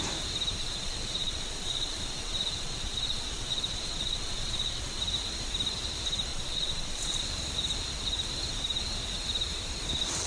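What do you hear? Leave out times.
Crickets chirping in a steady, regularly pulsing rhythm.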